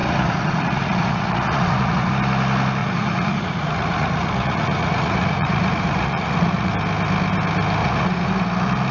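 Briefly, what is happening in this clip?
Diesel engine of a 2002 New Holland TM125 4WD tractor running steadily, its pitch shifting up and down a few times.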